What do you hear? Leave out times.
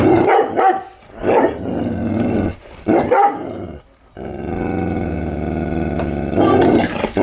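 Chocolate Labrador growling and grumbling in long stretches, with several sharp louder barks among them.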